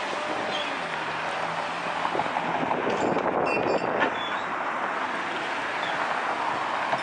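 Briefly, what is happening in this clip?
SEPTA Kawasaki light-rail trolley running through a street intersection amid city traffic.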